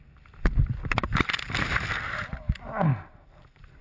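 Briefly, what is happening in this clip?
Wind rushing over the camera microphone during a paraglider's final descent, fading as the glider slows.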